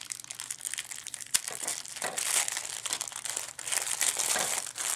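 Thin clear plastic protective film crinkling and crackling as it is peeled by hand off a small pocket camcorder, with one sharp click about one and a half seconds in.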